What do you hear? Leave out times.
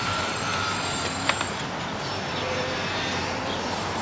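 Motor and propeller of a Flatout Cap580 radio-controlled aerobatic model plane in flight.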